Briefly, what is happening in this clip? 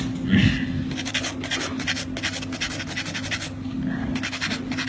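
Nail being filed by hand.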